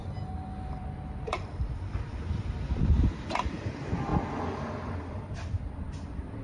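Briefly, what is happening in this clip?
Car's ignition keyed on before starting.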